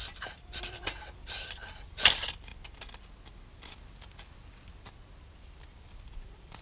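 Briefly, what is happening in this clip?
A wooden baton striking the spine of a fixed-blade knife, driving it through a stick on a stump to split kindling.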